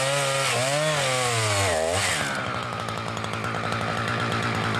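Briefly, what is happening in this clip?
Husqvarna 359 two-stroke chainsaw cutting into a tree trunk, its engine speed rising and falling as the chain bites.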